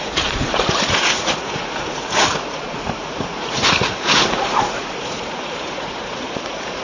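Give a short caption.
Shallow river running steadily over rocks, with a few brief, sharp louder noises scattered through.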